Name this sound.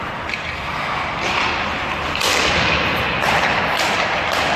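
ice skates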